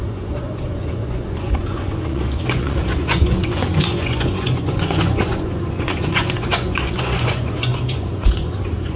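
A mouthful of burger being chewed with the mouth closed: many small, irregular wet clicks, mixed with crinkles of the aluminium-foil wrapper, over a steady low hum.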